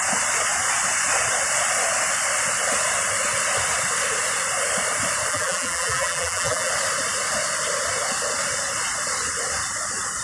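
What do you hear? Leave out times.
Creek in flood after heavy thunderstorm rain.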